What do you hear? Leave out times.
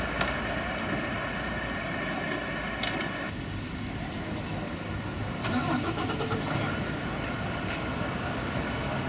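Volvo FH16 heavy truck's 16-litre straight-six diesel engine running steadily.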